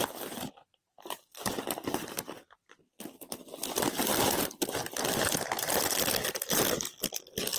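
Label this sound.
chip bag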